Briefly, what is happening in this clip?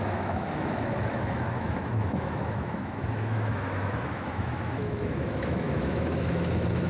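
Steady rumble like distant road traffic, with a few faint clicks and crackles from a burning one-use disposable barbecue.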